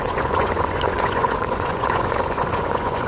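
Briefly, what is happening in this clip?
Chili simmering in a cast iron Dutch oven: a faint, steady bubbling with many tiny pops.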